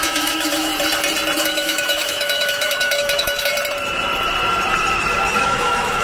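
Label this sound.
cowbell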